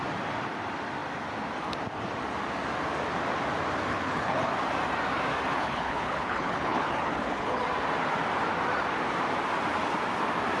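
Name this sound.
road traffic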